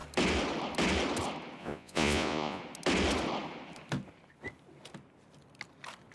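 A rapid string of gunshots from a film soundtrack, each with a ringing tail: four loud shots roughly a second apart, then a fainter fifth about three and a half seconds in. A few light clicks and ticks follow.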